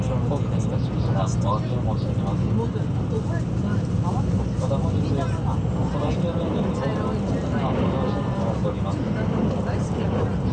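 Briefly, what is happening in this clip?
Steady running noise from inside a JR West 681 series electric train in motion, a constant low rumble. Indistinct passenger chatter runs over it throughout.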